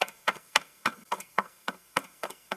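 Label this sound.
toy figurine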